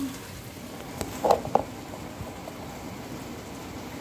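Two sharp clinks of a cooking utensil against a nonstick frying pan, about one and a half seconds in and a quarter second apart, over a low steady hiss.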